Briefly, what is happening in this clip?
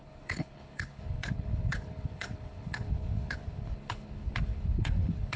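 Metal stake being knocked into a pebbly riverbank.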